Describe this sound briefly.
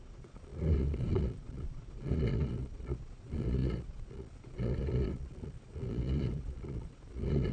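Sewer inspection camera and its push cable moving through the drain line as the cable is pulled back by hand.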